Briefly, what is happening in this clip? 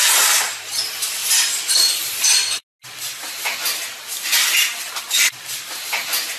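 Irregular clinks, taps and scrapes of hand tools and plastic parts on hard tile during tiling work.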